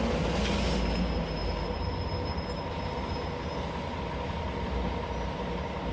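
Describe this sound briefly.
Ride noise inside a Mercedes-Benz O500UA articulated city bus with a Caio Mondego HA body: the engine runs with its pitch rising and falling, under steady road noise and rattling from the body.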